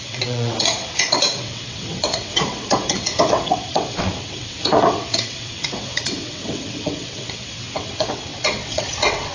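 A metal spoon clinking and scraping against a glass jar, a run of irregular sharp clinks while food is spooned out of it.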